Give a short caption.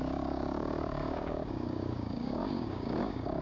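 Dirt bike engine running hard on a trail ride, its pitch rising and falling over and over as the throttle is opened and eased off, with a few sharp knocks and clatter from the bike over the rough ground.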